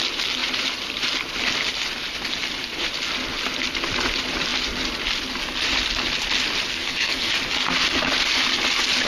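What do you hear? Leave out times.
Mountain bike tyres rolling over a dirt trail covered in dry fallen leaves: a continuous crackling rustle with many small clicks and rattles.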